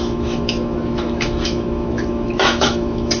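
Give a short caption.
Forks and spoons clinking against plates and foil trays during a meal: scattered sharp clinks.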